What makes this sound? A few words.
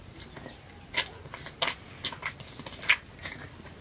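footsteps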